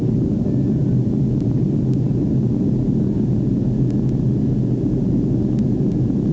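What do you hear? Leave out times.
Steady low rumble inside the cabin of a Boeing 767-300 climbing after takeoff: jet engine and airflow noise heard through the fuselage from a window seat over the wing.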